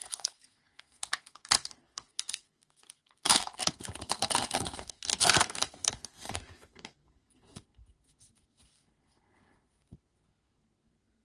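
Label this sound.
card pack wrapper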